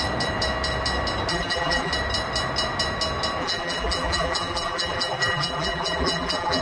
Rivierenbuurt-Zuid, The Hague, The Netherlands - train and bells
train crossing with warning bell. MS recording
Zuid-Holland, Nederland, European Union, February 2013